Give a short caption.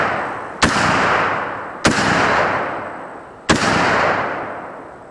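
Sig PM400 AR-15 pistol fired semi-automatically.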